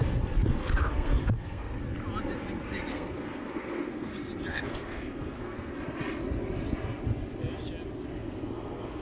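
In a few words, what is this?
wind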